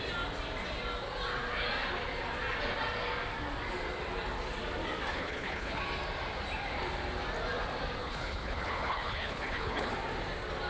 北投站 Beitou, Taipei City - below of the MRT track